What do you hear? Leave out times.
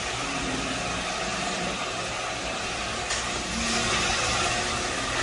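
Single-disc rotary floor machine running steadily.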